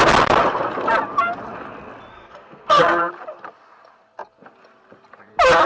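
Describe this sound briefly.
Steady road noise inside a car.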